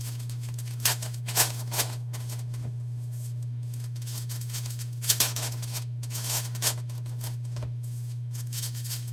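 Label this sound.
card pack wrapper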